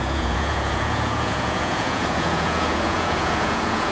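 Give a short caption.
KiHa 47 and KiHa 40 diesel railcars with their original DMF15HSA diesel engines pulling slowly away under power.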